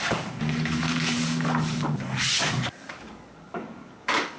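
Handling noises at a desk: rustles and light knocks as a plastic folder, papers and sticky notes are handled. The loudest rustle comes about two and a half seconds in and a shorter one near the end. A steady low hum runs for a couple of seconds and cuts off suddenly.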